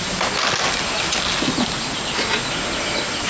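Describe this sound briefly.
Kittens playing with a string toy on carpet.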